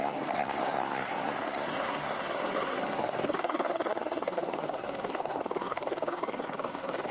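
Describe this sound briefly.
Helicopter flying in and landing on snow.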